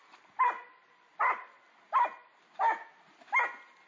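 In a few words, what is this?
dog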